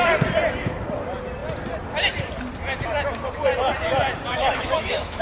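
Footballers shouting to each other across a pitch, with a few dull thumps of a football being kicked.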